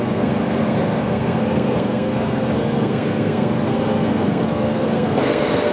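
Steady mechanical hum and noise with several held tones. The pitch of the tones shifts suddenly about five and a half seconds in.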